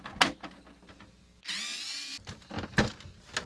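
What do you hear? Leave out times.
Clicks and knocks of plastic and metal parts as an iMac G3's case is taken apart.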